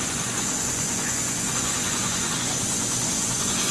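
Steady, faint hiss of background noise with no other clear sound.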